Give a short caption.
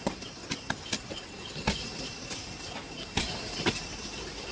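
Garden hoe chopping into loose soil: a series of short, irregular thuds.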